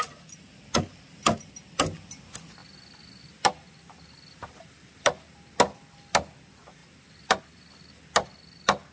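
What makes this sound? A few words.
bamboo chopping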